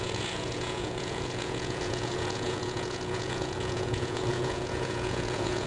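Uncontrolled high-voltage fault arc burning continuously in a power substation: a loud, steady buzzing crackle with a low electrical hum running under it.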